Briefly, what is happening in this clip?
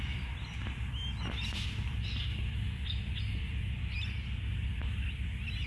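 Birds chirping faintly over a low, steady rumble, with a few faint clicks.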